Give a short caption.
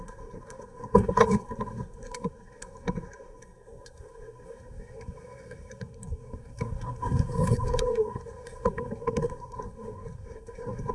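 Underwater audio of a diver's exhaled bubbles gurgling past the camera housing in several surges.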